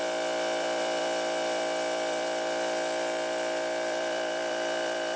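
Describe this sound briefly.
Air-powered siphon-cup spray gun hissing as it sprays adhesive onto a car roof, over a steady machine hum with several fixed tones.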